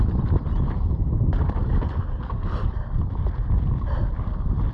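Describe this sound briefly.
Wind buffeting the GoPro's microphone at riding speed, over the tyres of a Norco Sight A3 mountain bike rolling across rocky dirt, with short rattles and knocks from the bike over bumps.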